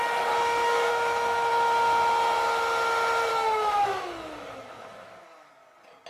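Electric hand mixer beating egg yolks and sugar in a glass bowl, its motor running at a steady whine. About three and a half seconds in it is switched off, and the whine falls in pitch and fades as the motor winds down.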